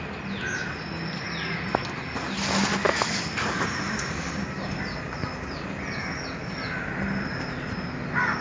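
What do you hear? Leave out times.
Birds calling outdoors: a quick run of short, high chirps repeating all through, with several bouts of lower, harsher calls.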